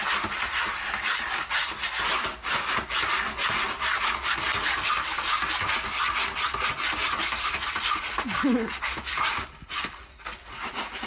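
A cat digging and scratching in a plastic litter tray of pellet litter: a continuous stream of quick rustling scrapes as the granules are raked against each other and the tray. The scraping thins out near the end.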